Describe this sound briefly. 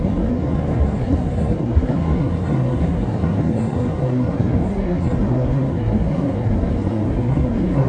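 Inside a JR E231 series 800 commuter train as it pulls away from a station and runs on, with a steady rumble from the wheels and running gear.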